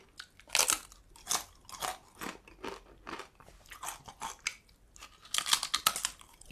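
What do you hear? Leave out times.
Close-up chewing and crunching of a Paqui One Chip Challenge black tortilla chip.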